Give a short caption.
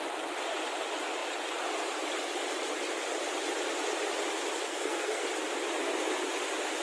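A fast-flowing river rushing steadily: a constant, even noise of running water.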